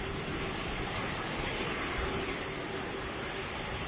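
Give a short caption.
Jet airliner engines running steadily as the plane passes near the runway.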